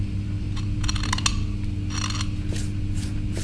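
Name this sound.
knife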